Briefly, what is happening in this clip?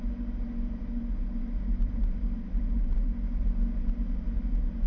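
Fiat 1200 Spyder's four-cylinder engine running under way at road speed, with tyre and road noise and a heavy low wind rumble on the open car's microphone.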